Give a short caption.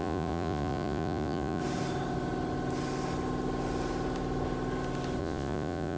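Electric commuter train standing at a station: the steady hum of its on-board electrical equipment.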